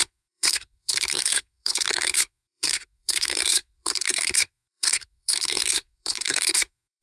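Poker chips being shuffled over and over: each shuffle is a quick clattering rattle of clicking chips lasting about half a second, coming roughly every three quarters of a second with dead silence between.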